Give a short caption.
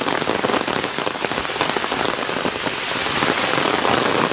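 Steady monsoon rain, a dense patter of drops falling on forest leaves and the trail.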